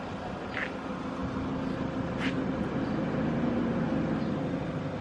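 Steady engine hum and road noise of a moving vehicle, heard from on board, with two brief high chirps about one and two and a half seconds in.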